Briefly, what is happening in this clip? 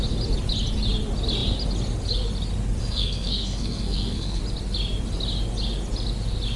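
Dawn chorus: many songbirds singing at once, a continuous tangle of high chirps and trills, over a steady low rumble of wind on the microphone.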